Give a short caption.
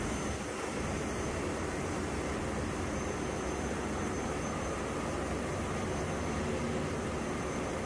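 Wärtsilä 6L20 six-cylinder four-stroke diesel auxiliary engine just started and running up to about 900 rpm: a loud, steady engine-room roar.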